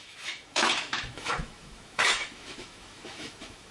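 White wire shelf insert knocking against the inside of a kitchen wall cupboard as it is set in place: two sharp knocks, one under a second in and one about two seconds in, with lighter taps between and after.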